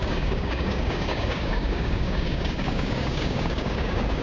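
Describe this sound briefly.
Freight train's boxcars rolling past on the near track: a steady rumble and clatter of steel wheels on the rails.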